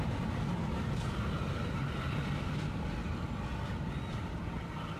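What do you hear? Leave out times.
Passenger train passing close by, its wheels loud on the rails.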